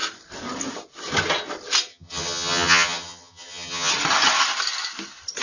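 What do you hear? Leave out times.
Rusty scrap-metal pieces clanking, clinking and scraping against each other as they are shifted by hand to dig an old pipe cutter out of a junk pile.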